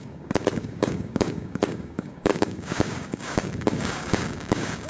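A 228-shot consumer firework cake firing in rapid succession, sharp reports about two to three a second, with a crackling hiss behind them from about halfway through.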